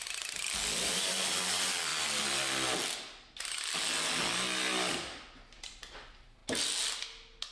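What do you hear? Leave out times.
Cordless power driver running screws into the car's plastic lower engine splash shield. Long runs come first, the motor pitch rising and falling.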